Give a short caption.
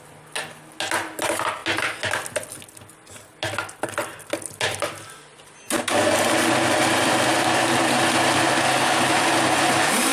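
Countertop blender with a plastic jar blending a thick batter of rice, eggs and milk.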